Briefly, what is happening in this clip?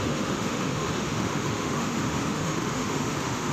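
Muddy floodwater rushing in a fast torrent, a steady, loud rush of water that starts after a brief silence.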